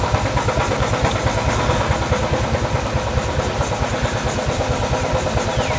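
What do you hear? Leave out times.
5/8-scale Wood Brothers steam traction engine running, its beat rapid and steady.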